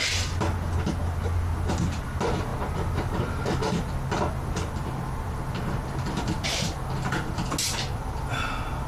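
Hands working at the back of a refrigerator: scattered light clicks and taps with a few brief scraping rustles.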